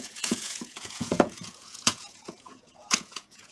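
Clear plastic shrink wrap crinkling and tearing as it is stripped off a trading-card hobby box, with a handful of sharp clicks and crackles.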